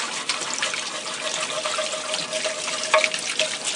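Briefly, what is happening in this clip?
A faucet runs steadily into a utility sink, the water splashing over a painted Bakelite radio cabinet piece while a brush scrubs off paint softened with oven cleaner. A few sharp knocks sound along the way.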